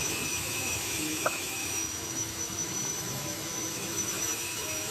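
Steady rushing, machine-like background noise, with one light click about one and a half seconds in.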